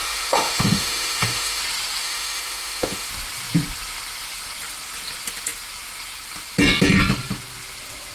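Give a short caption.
Hot water poured into a pan of vermicelli freshly fried in ghee and oil.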